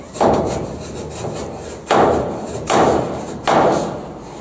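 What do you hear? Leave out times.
Rubbing strokes by hand across the bare steel of a welded-in wheel-arch repair panel.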